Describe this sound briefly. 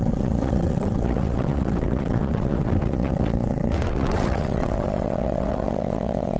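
Motorcycle engine running steadily at cruising speed, heard from the bike itself.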